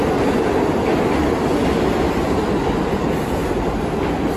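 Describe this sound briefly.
R46 subway train entering an underground station platform. A loud steady rumble of wheels on rail comes with some clacking over the rail joints, and it eases off slowly as the train slows alongside the platform.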